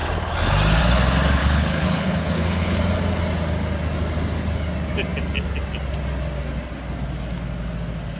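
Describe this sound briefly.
Cummins diesel of a 1979 Kenworth W900A semi tractor running as the truck is driven.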